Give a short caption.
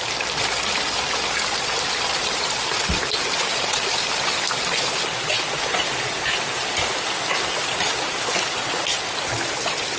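Water running steadily, with scattered light clicks and a few sharper knocks.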